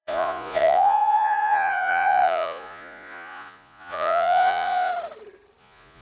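A person screaming: two long, high-pitched cries. The first starts abruptly and holds for about two and a half seconds; the second, shorter one comes about four seconds in.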